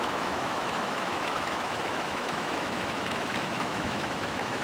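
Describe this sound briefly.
Steady rain falling: an even hiss with scattered individual drops tapping.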